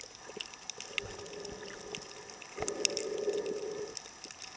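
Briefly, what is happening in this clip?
Muffled water noise picked up by a camera held underwater while snorkeling over a reef.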